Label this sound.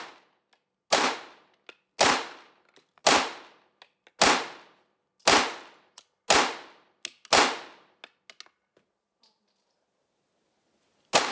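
pistol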